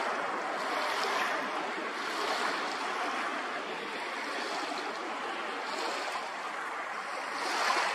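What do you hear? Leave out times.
Waves washing on open water.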